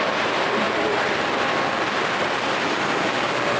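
CB radio receiver on channel 19 putting out a steady rush of static between transmissions, with faint, garbled voices from distant stations buried in it.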